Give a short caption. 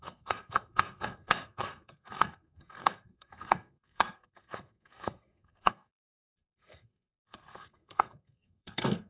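Kitchen knife chopping an onion on a wooden cutting board.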